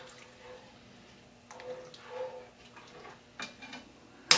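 A ladle stirring braising liquid in a cast-iron pot, with soft sloshing scrapes. About four and a half seconds in, the ladle strikes the pot with a single sharp clank.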